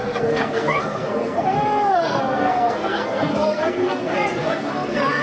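Several people talking over one another at once, a loud, steady mix of voices with no single speaker standing out.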